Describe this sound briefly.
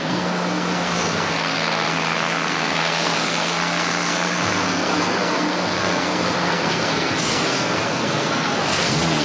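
Heavy dump truck engine running.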